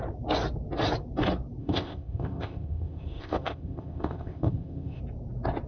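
Cardboard jigsaw puzzle pieces being handled: irregular rustling, scraping and light clicks as pieces are slid and shuffled, with a sharper click about a second in.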